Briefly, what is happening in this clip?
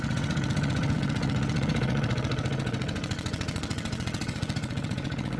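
Two-wheel walking tractor's single-cylinder diesel engine running steadily under load, towing a trailer of rice sacks through mud.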